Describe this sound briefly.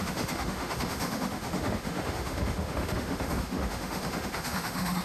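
Lancashire & Yorkshire Railway Class 25 0-6-0 steam locomotive 52044 hauling a heavy train, heard from the coach just behind it: continuous running rumble and wheel-on-rail clatter that swells and eases.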